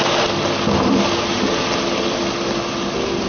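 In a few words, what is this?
frying pan sizzle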